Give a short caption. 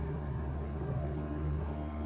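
A 2016 NovaBus LFS CNG city bus running on the road, heard from inside the cabin: its Cummins 8.9 L six-cylinder ISL-G natural-gas engine makes a steady low drone over road noise.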